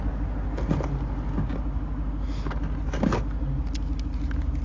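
A few light clicks and knocks from hands picking up and handling a cordless soldering iron, with one louder knock about three seconds in, over a steady low hum.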